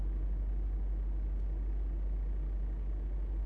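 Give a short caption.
Steady low rumble of a semi-truck's engine heard inside the truck cab, unchanging throughout.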